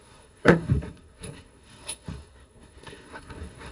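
Handling noise from a BMX tool-kit pouch and the metal tools inside: one loud knock a little under a second in, then several lighter knocks and clicks as the tools are moved.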